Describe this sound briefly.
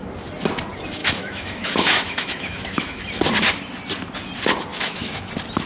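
Tennis rally on a hard court: sharp racket-on-ball hits and ball bounces.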